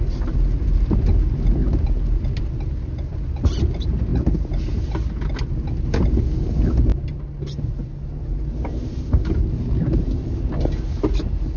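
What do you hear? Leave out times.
Car driving on wet roads, heard from inside the cabin: a steady low rumble of engine and tyres, with scattered light ticks.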